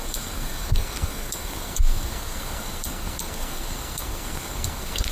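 Computer mouse clicking several times at irregular intervals as nodes on a curve are selected and dragged, with two dull low thumps about one and two seconds in.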